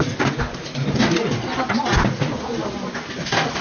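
Clinks and knocks of stainless steel bowls and utensils being handled on a restaurant table, with a heavier knock about two seconds in, amid low voices.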